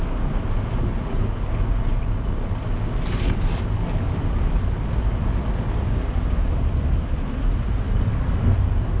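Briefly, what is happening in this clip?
Steady rumble of a bicycle ride on pavement, heard through a GoPro action camera.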